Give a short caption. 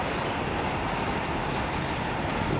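A rail vehicle running along the track.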